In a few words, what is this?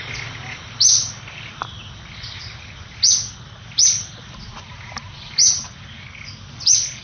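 bird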